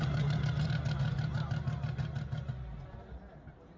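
Race car engine running with rapid crackling exhaust pops, about five or six a second, as flame spits from the exhaust. The engine and the crackle stop about two and a half seconds in and the sound dies away.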